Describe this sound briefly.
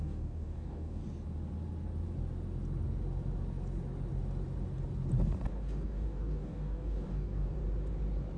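Car driving, heard from inside the cabin: a steady low rumble of engine and road noise.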